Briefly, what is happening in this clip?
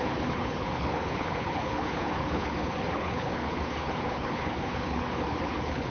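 205 series electric train heard from inside the car, running at speed in a tunnel with a steady rumble and a faint hum.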